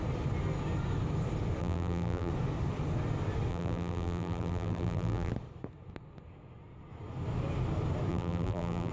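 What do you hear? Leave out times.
Distant rocket rumble from the Atlas V carrying the GOES-R satellite as it climbs away.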